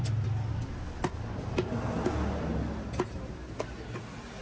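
A knife chopping on a cutting board: about seven sharp, unevenly spaced strikes, over a low steady rumble.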